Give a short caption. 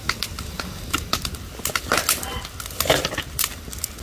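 Irregular sharp crackling and popping of fish grilling.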